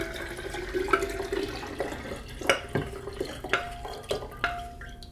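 Salt brine pouring from a glass measuring pitcher into a large empty glass jar while a wooden spoon stirs in the pitcher. The pour gets quieter toward the end. Several light knocks of the spoon against the glass ring briefly.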